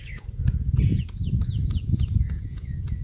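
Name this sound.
dough slapping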